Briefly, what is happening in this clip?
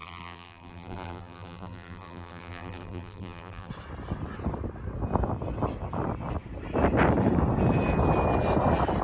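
Kingtech K-102G4 jet turbine of an RC model jet whining in flight as it passes overhead.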